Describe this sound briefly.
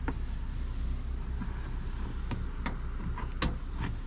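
Plastic retaining clips being pried out of a 2019 Kia Rio's trunk lid trim panel: scattered sharp clicks and knocks at irregular intervals, over a steady low rumble.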